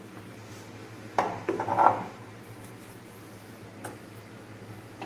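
Brownells BRN Proto AR-15 upper receiver and barrel being handled and turned over on a rubber bench mat: a short cluster of knocks and rattles about a second in, then a couple of faint clicks, over a low steady hum.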